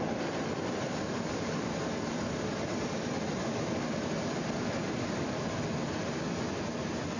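Hot-air balloon's propane burner firing in one long, loud, steady burn, heating the envelope for lift-off.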